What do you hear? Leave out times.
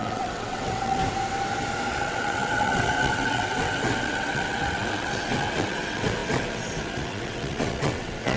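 JR East E231-series electric multiple unit pulling out of a station: its inverter whine rises gently in pitch as it starts to accelerate.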